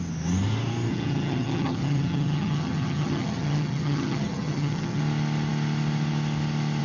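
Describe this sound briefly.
Tuned drag-racing pickup truck engines running hard, held at steady high revs for long stretches, as in a burnout.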